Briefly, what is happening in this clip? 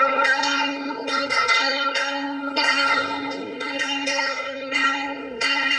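Several church bells mounted on low outdoor frames, rung by hand together in a continuous festive peal.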